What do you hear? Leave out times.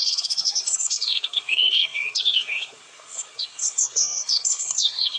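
European robin singing.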